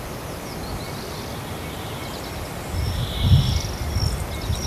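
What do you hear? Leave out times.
Several small songbirds singing.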